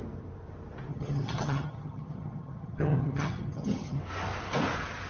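Hands handling a water chiller's sheet-metal case: a few sudden knocks and bumps against the metal, the loudest about three seconds in and again near the end, with soft rustling between.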